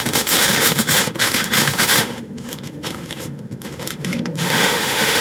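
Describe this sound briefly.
Plastic cereal bag crinkling as plain Cheerios are poured from it into a bowl on a kitchen scale. Later a bag of chia seeds rustles and is set down on the scale with a few sharp knocks.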